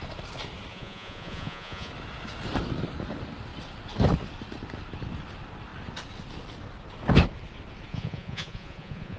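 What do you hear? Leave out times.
Feet stepping and stamping on paving during a Xingyiquan form: several soft thuds and three sharp, louder stamps.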